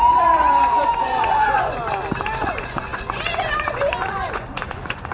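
Players and spectators yelling and cheering as a run scores on a base hit, several voices overlapping, with one long drawn-out shout near the start. Scattered sharp claps come toward the end.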